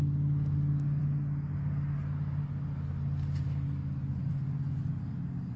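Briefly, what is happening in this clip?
An engine running with a steady low hum.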